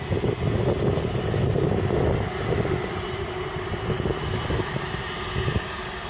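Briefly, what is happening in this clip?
Airbus A330-243's Rolls-Royce Trent 700 jet engines whining steadily at low power as the airliner rolls off the runway after landing.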